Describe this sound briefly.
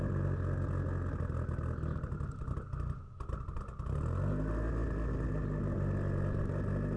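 Mitsubishi Lancer Evolution VIII's turbocharged 4G63 inline-four heard from the exhaust: it starts with a flare of revs that falls back toward idle.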